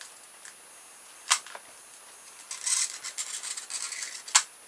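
Scratchy rubbing on a polystyrene foam pizza tray for about a second and a half, with a sharp click about one and a half seconds in and a louder one just before the end.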